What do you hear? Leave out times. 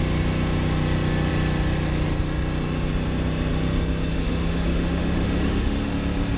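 Ducati Monster 900's air-cooled L-twin engine running under way on a hill climb. The engine note sinks.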